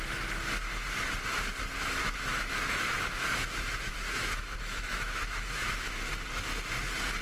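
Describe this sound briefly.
Yamaha WR250X's 250 cc single-cylinder engine, fitted with an FMF Q4 exhaust, running steadily at freeway speed, mixed with wind rushing over the helmet-mounted microphone.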